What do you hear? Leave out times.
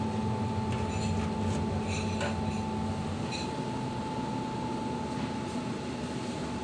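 Steady mechanical hum of kitchen equipment running, with a few sharp metal clinks of pots and utensils.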